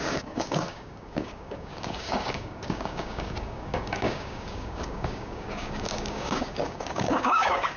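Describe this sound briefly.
Cardboard shipping box being opened.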